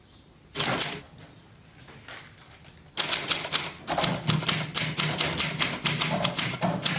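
Manual typewriter: one sharp clack about half a second in, then a fast, steady run of keystrokes as a line is typed, stopping just before the end.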